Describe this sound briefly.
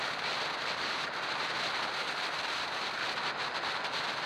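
Steady rush of wind over a hang glider's wing-mounted camera microphone in flight, an even loud buffeting noise.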